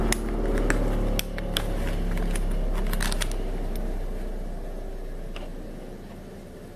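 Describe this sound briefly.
Steel exhaust flanges handled in leather welding gloves, with scattered small metal clicks and clinks.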